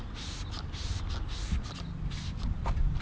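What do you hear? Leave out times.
Trigger spray bottle pumped again and again, giving a quick series of short hisses of fabric protectant onto a canvas convertible top.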